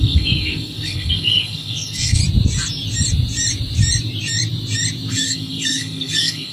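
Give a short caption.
Nestlings begging.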